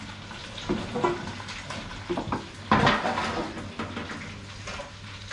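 Metal tongs and utensils clinking and scraping against a foil pan of fried fish, in scattered short knocks, with a louder rustling scrape about three seconds in.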